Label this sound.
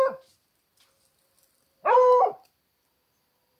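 dog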